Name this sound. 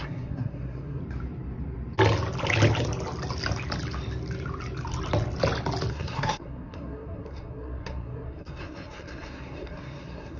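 water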